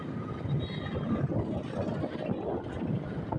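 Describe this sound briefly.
Motorcycle riding along a street, its engine running under heavy wind buffeting on the microphone.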